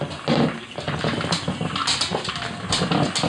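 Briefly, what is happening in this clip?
A dog playing with a small ball on a tiled floor.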